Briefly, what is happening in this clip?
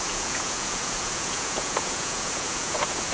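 Steady outdoor background hiss with a constant high-pitched buzz.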